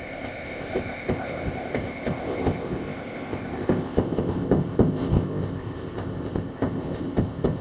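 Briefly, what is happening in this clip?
An electric commuter train running past over a level crossing and points, its wheels clacking over the rail joints in a dense, irregular rhythm.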